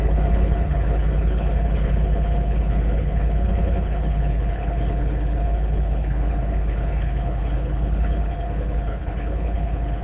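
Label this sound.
motorcycle exhaust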